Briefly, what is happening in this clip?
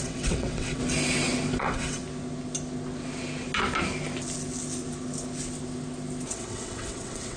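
Kitchen knife chopping on a wooden cutting board, mincing cabbage and shiso leaves.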